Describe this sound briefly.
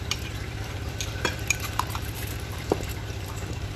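A drinking glass and a spatula clink and tap lightly against a glass mixing bowl as yeast water is poured and scraped out into whipped egg batter. A handful of small, scattered clicks sit over a steady low hum.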